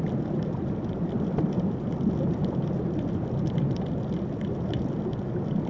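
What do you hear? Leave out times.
Underwater ambience: a steady low rushing rumble of water noise.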